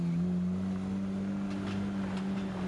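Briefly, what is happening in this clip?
Porsche 911 GT3's flat-six engine pulling away at low revs.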